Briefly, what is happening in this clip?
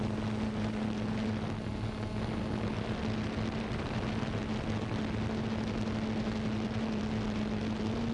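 Xiro Xplorer G quadcopter's electric motors and propellers running in flight, heard close up from the camera it carries: a steady buzzing hum over rushing prop wash, its pitch dipping and wavering slightly a few times as the drone manoeuvres.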